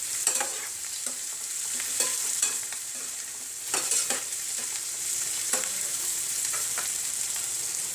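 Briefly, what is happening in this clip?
Sliced onions and whole spices sizzling steadily in hot oil in a pan, while a perforated steel spatula stirs them, scraping and clicking against the metal at irregular moments.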